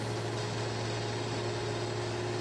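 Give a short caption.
Heavy diesel engine of a loaded logging truck working under load through soft ground.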